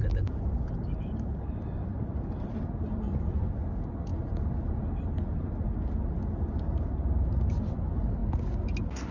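Steady low rumble of road and engine noise heard from inside a moving car's cabin, with a few light clicks. The sound changes near the end.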